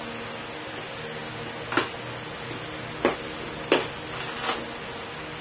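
Sharp plastic snaps as the Gillee GTS V1 helmet's removable inner cheek pads are pulled off their snap locks: three loud clicks starting about two seconds in, then two softer ones, over a steady room hum.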